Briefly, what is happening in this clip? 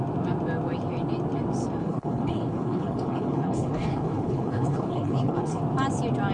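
Steady road and engine noise heard inside the cabin of a moving car.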